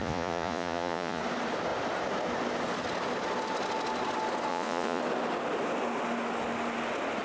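Class 50 diesel locomotive passing close at speed, its coaches following: a steady, loud rush of engine and wheel noise.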